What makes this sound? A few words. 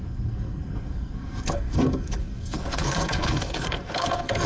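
hand handling metal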